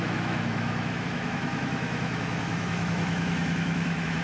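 2001 Honda Shadow Spirit 1100's V-twin engine, fed by two Keihin carburetors, idling steadily.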